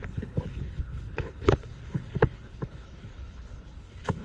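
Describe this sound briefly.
Wind buffeting the microphone as a low, uneven rumble.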